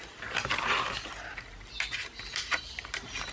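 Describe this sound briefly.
Handling noise as the plastic punch board is pushed aside across a cutting mat, with paper rustling.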